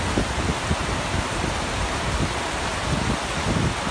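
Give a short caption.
Heavy rain falling steadily on a tent roof: a dense, even hiss.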